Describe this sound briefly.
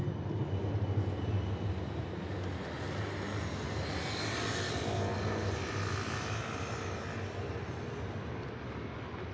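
City tram passing on street rails.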